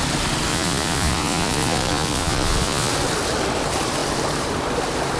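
Wind buffeting the microphone: a steady rushing hiss with an uneven, gusty rumble underneath.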